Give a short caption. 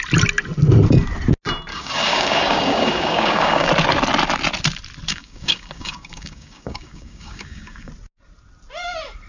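Water splashing and pouring in a glass bowl as a peeled onion is rinsed by hand, in several spells with short pauses.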